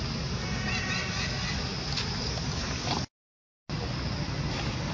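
Steady outdoor background noise with a heavy low rumble, with a few faint chirps and clicks. It drops out to complete silence for about half a second a little past halfway.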